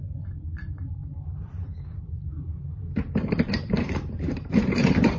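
Toy train track pieces clattering and clicking together as they are handled, in two bursts of rapid rattling, the first starting about three seconds in and the second, louder, near the end.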